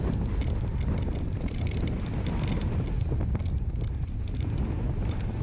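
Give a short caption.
Wind buffeting a handlebar-mounted camera's microphone on a mountain bike riding downhill, over a steady rattle of knocks and clatter from the bike on a rough dirt trail.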